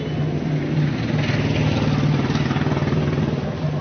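Engine of a motor vehicle running close by with a rapid pulsing beat. It grows louder to a peak about two seconds in, then fades, as if passing.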